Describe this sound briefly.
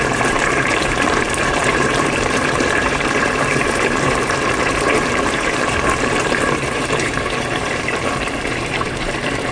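Pot of chicken paksiw simmering in its broth over a steady faint hum.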